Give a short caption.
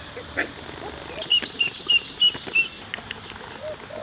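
Birdsong.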